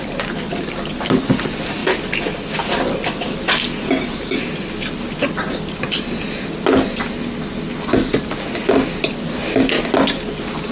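Chewing and lip-smacking close to the microphone, with occasional clicks of a spoon on a bowl. The sounds come irregularly, with several louder smacks in the second half.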